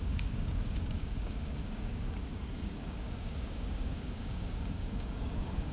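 Wind buffeting the microphone as a steady, fluttering low rumble, with the wash of surf on a pebble beach beneath it.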